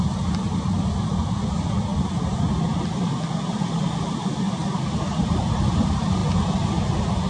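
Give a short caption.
Steady coastal ambience of wind and choppy sea: an unbroken low rumble with a hiss above it.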